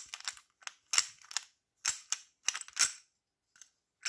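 Ratchet screwdriver with a hollow plastic handle being twisted in the hands as its screw-on end cap is unscrewed to reach the bits stored inside: four short bursts of clicking and rattling, then a faint tick near the end.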